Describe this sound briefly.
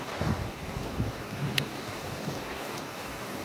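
Steady wash of the sea on a rocky shore with water trickling, dotted with small scattered ticks and pops.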